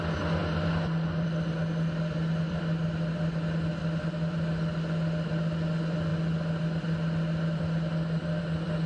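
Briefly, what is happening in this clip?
Metal lathe running, a steady machine hum and whine.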